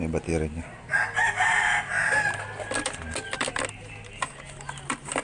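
A rooster crowing once, starting about a second in and lasting about a second and a half. It is followed by several sharp clicks and knocks from hands handling plastic parts.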